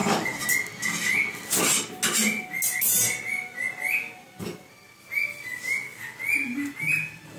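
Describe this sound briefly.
Lutino cockatiel whistling a run of short, rising chirped notes, repeated over and over, interrupted by several loud scratchy rustles.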